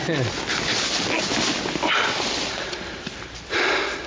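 A short laugh, then footsteps rustling through grass and undergrowth with a couple of loud breaths as soldiers move quickly on foot.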